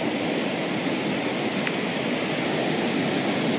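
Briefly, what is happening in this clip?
Ocean surf breaking and washing up a sandy beach, a steady rushing hiss of waves.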